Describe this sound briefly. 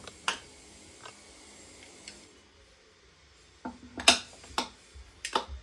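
Glass storage jars with steel lids being picked up and set down on a shelf.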